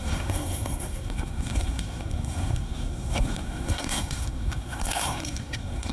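A rock climber's hands slapping and gripping the holds on an overhanging rock face: scattered sharp slaps and clicks over a low hiss, loudest around four and a half seconds in and again near the end.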